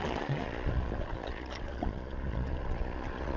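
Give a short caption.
Wind buffeting the microphone over lapping sea water, with a few faint clicks.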